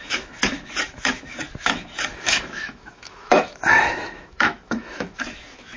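No. 5 bench plane taking short, quick strokes across the edge of a small piece of wood held in a vise, each stroke a brief rasp, about three a second. A sharp knock about halfway through, then a few fainter strokes.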